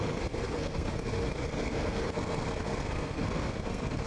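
A 2009 Kawasaki KLR 650 single-cylinder motorcycle cruising at highway speed: steady wind and road rush, with a faint steady hum from the bike running underneath.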